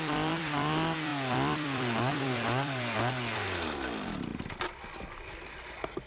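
Gas chainsaw running with its pitch wobbling up and down about twice a second, then shut off about three and a half seconds in, the pitch sliding down as the engine winds to a stop. A few faint knocks follow.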